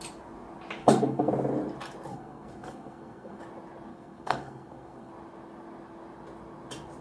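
Clicks, taps and plastic clatter from a screwdriver and hands working on a diesel heater's plastic casing while its motherboard is taken out. The loudest sound is a rattling scrape of under a second, about half a second in, followed by a single knock a few seconds later.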